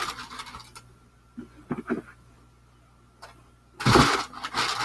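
White wrapping crinkling and rustling as it is handled: a short burst of rustling at the start, a couple of brief rustles about two seconds in, then louder, continuous crinkling from about four seconds in.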